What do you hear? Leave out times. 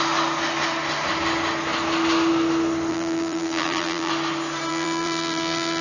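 SKX-CNC-6000 aluminium profile CNC milling machine running its program: a steady high spindle whine, with stretches of rougher cutting noise that come and go as it mills the aluminium profile.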